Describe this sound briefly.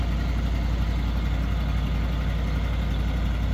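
1978 Chevrolet C65 grain truck's engine idling steadily while it drives the hydraulic hoist raising the grain box.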